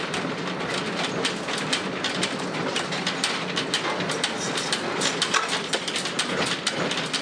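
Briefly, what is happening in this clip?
Cabin noise of an RVZ-6M2 tram running along the line: steady rattling and clattering of the old car body and wheels on the rails, with a low hum underneath.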